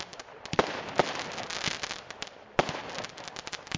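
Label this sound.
fireworks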